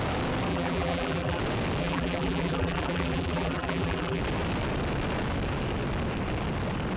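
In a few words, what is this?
car engine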